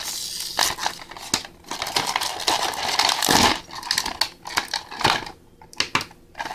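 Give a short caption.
Plastic-and-card blister pack of a toy being opened by hand: irregular crinkling and crackling of the clear plastic.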